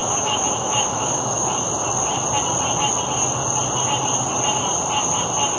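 Chorus of frogs calling at a lake, many overlapping calls forming a steady, dense sound with repeated short calls standing out, and a steady high-pitched insect trill running above it.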